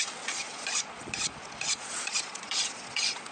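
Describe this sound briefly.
Knife blade being honed on a honing steel.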